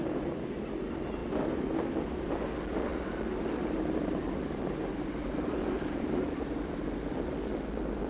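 A column of motorcycles, sport bikes, tourers and a sidecar outfit among them, rolling past at low speed, their engines blending into one steady, continuous drone.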